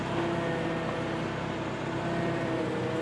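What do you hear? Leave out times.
Forklift engine running steadily.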